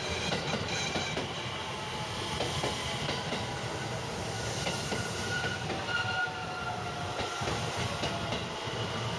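JR West 223-series electric train running past as it arrives at a station, its wheels clacking over the rail joints. Short high-pitched squeals come and go around the middle.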